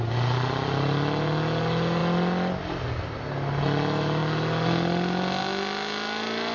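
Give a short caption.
Fuel-injected Datsun 240Z engine making a full-throttle pull on a chassis dynamometer. It revs up through three short gears, dropping at each shift.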